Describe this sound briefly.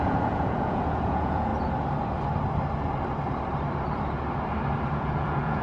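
Steady road traffic noise, with passing vehicles swelling and fading now and then.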